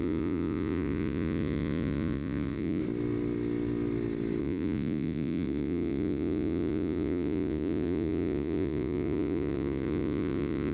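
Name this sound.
motorcycle engine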